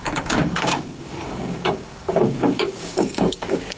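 Side door and body of a Ford Econoline van being handled as someone gets into the cargo area: a string of irregular clunks and knocks, the sharpest near the end.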